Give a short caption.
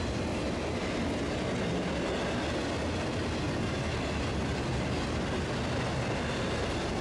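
Nathan K5LA horn on a Norfolk Southern GE AC44C6M locomotive sounding a long blast, a short one and another long one as the intermodal train approaches.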